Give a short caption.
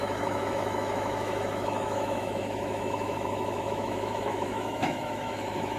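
Diesel engines of a JCB 3DX backhoe loader and a Massey Ferguson tractor running steadily close by, an even low drone.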